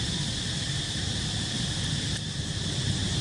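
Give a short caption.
Steady shrill insect drone, unchanging throughout, over a low rumble.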